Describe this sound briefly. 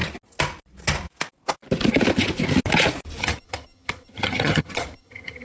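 Handling noise of coffee-pod restocking: irregular clicks, taps and rustles as Dolce Gusto plastic capsules and their cardboard boxes are handled and the pods are slotted into a wire capsule tower.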